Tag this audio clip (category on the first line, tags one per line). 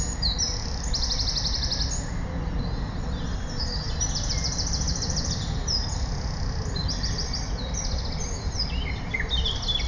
Soundscapes > Nature
alice-holt-forest
field-recording
meadow
nature
raspberry-pi
soundscape